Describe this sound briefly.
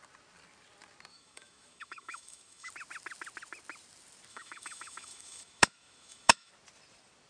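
An axe chopping wood on a chopping block.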